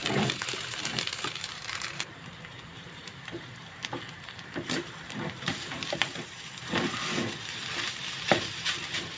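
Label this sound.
stir-frying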